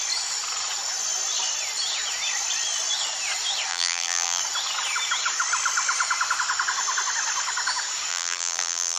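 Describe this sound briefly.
Tropical forest ambience.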